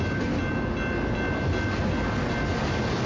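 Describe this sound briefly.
Double-stack intermodal well cars rolling past: the steady rumble and clatter of steel wheels on the rails, with a thin high-pitched ringing tone over it.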